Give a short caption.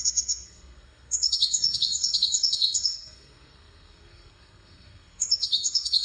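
European goldfinch singing.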